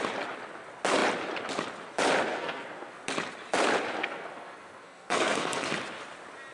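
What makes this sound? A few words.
fireworks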